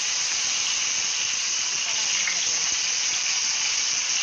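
Egg-dipped eggplant omelette (tortang talong) frying in hot oil in a wok: a steady sizzle.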